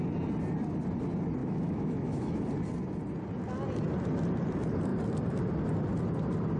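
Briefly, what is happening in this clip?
Steady airliner cabin noise in flight, the even roar of air and engines, with people talking over it and scattered small clicks and clinks of cups and trays during the meal service.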